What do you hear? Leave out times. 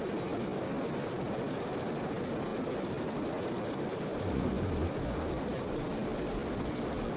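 Steady rushing water noise.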